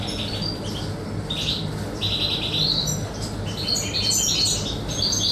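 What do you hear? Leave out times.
European goldfinches singing.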